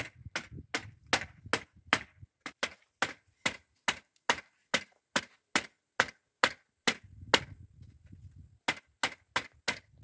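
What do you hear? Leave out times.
A New Holland 4010 tractor's diesel engine starting: a low rumble builds.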